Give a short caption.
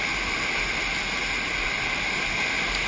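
Whitewater rapids rushing steadily over rocks, a constant hiss of churning water, with a few faint knocks along the way.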